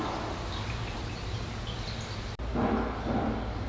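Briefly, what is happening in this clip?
Low steady rumble of room and camera-handling noise, with faint, indistinct voices from elsewhere in the house.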